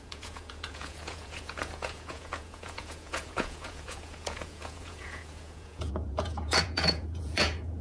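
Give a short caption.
Kitchen handling sounds: a paper milk carton being folded shut and crinkling.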